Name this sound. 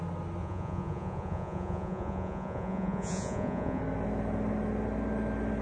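crane engine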